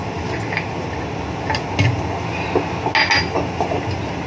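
Small plastic bottles handled on a countertop: a Yakult bottle tipped to pour into a glass shot glass, then a cluster of sharp clicks and knocks about three seconds in as a bottle is set down and the Sprite bottle's cap is gripped.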